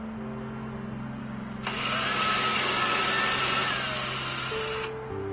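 Ryobi cordless drill driving a wood screw into a drawer box: the motor whines for about three seconds, starting about one and a half seconds in, its pitch dropping near the end before it stops.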